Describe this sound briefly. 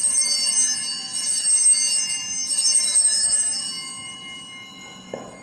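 Altar bells (a cluster of small sanctus bells) rung at the elevation during the Eucharistic Prayer of the Mass.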